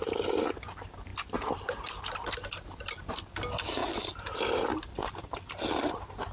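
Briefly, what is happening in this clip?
People eating noodle soup: chopsticks and spoons clicking against ceramic bowls, with short bouts of slurping and chewing between the clicks.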